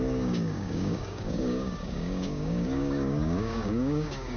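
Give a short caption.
Suzuki Djebel 250 dirt bike's single-cylinder four-stroke engine, close up, revving up and down again and again as it is ridden off-road, its pitch rising and falling.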